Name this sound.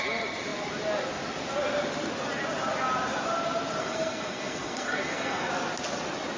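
whistle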